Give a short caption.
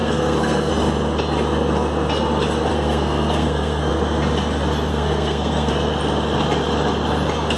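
Steady running rumble and hum of a train heard from on board, at an open doorway as it pulls out.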